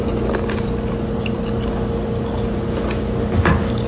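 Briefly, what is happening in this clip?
Crunching of ridged potato chips being bitten and chewed close to the microphone: a scatter of sharp crisp crackles.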